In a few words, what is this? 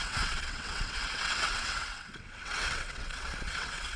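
skis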